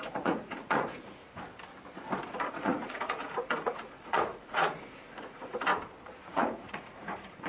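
Screwdriver work on the screws of a CRT monitor's shell, with screws set down one by one on a wooden desk: irregular small clicks and clacks, with a few sharper knocks.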